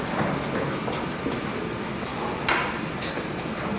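Low room noise of a concert hall in the pause before a band piece, with a faint steady high whine and one sharp click or knock a little before three seconds in.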